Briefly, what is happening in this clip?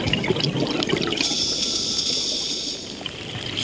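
Scuba breathing heard underwater through a regulator: a hiss on each inhale alternating with a rumbling gush of exhaled bubbles, about four slow breaths.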